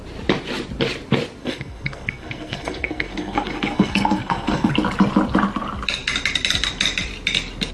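A plastic scoop tapping against a drinking glass a few times, then water poured from a glass bottle into a tall glass of green powder, splashing and gurgling as the glass fills. Near the end comes a quick run of clinks.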